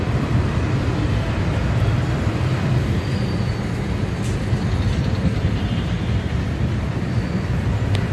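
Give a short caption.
Steady low traffic rumble from nearby roads, with a few brief high-pitched horn toots.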